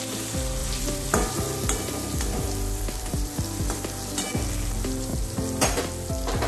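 Brinjal (eggplant) slices sizzling steadily as they shallow-fry in oil in a kadhai, with a few sharp clicks and scrapes of a spatula against the pan.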